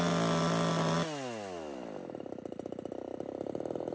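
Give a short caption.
Chinese clone of a Zenoah/RedMax G2500 25cc two-stroke top-handle chainsaw, muffler opened up, idling.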